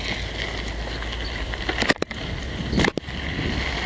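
Wind buffeting the camera microphone and tyres rolling on a dirt path while riding a mountain bike, a steady rushing noise. Two short sharp knocks break it about two and three seconds in.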